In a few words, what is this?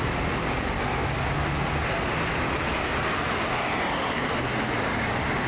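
traffic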